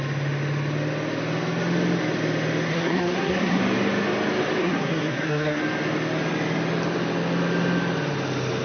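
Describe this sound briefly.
A 7.3-litre Powerstroke V8 turbo diesel in a 2001 Ford F450, with a straight 4-inch stainless exhaust and no catalytic converter, pulling the truck up the street, heard from inside the cab.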